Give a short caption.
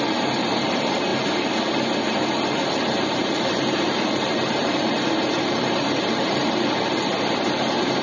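Small flat-die feed pellet mill running under load, pressing feed into pellets: a steady, even mechanical noise with a low hum underneath.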